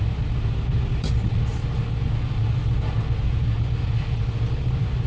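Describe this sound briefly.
Steady low rumble of background noise.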